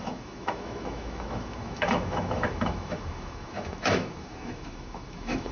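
Small metal clicks and knocks as a gear is fitted onto the kick-starter cover of a Harley-Davidson four-speed transmission, with one sharp metallic click about three and a half seconds in.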